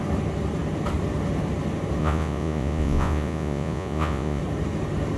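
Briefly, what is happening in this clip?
Indesit IDC8T3 condenser tumble dryer running: a steady hum and rumble from the motor and turning drum, with scattered light clicks.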